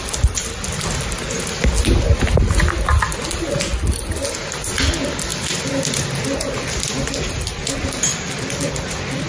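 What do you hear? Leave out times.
Rain dripping and pattering in irregular light taps.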